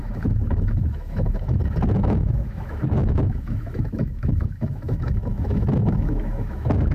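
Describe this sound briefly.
Edon TS515 single scull being rowed: water rushing along the hull and wind buffeting the microphone make a loud, gusty low rumble, with occasional knocks.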